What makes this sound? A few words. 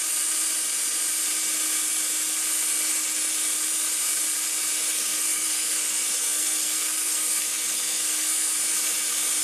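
toolpost drill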